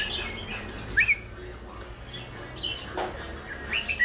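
Red-whiskered × yellow-vented bulbul hybrid giving short chirpy calls in scattered bursts, the loudest a rising pair of notes about a second in, with a single knock about three seconds in.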